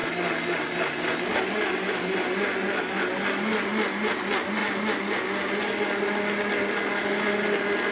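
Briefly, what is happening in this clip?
Countertop bar blender running at full speed, crushing ice into a frozen strawberry daiquiri.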